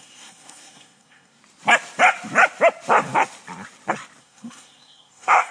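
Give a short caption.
Dog barking in short, sharp bursts.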